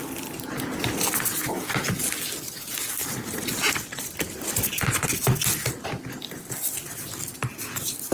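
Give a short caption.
Irregular light clicks and taps of a plastic pry tool and gloved hands working the battery and parts of an opened laptop chassis.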